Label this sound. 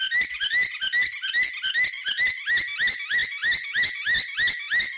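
canary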